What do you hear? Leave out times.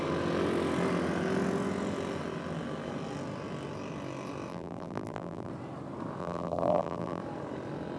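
Busy city traffic heard from a moving bicycle.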